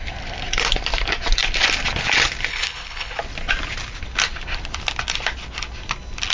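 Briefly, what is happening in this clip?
Plastic wrapping on a small trading-card box being torn and crinkled off, with irregular sharp crackles and snaps as the box is handled.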